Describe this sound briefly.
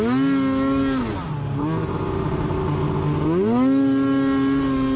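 Arctic Cat M8 snowmobile's 800cc two-stroke twin engine running under way at a steady pitch, with three bursts of throttle where the revs climb, hold and fall back.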